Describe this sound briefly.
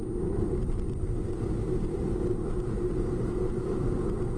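Steady road and engine noise inside a car cabin at highway speed, picked up by a windshield dashcam's microphone, mostly low rumble, with a faint, steady, high-pitched tone above it.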